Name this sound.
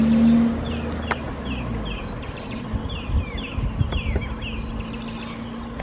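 car engine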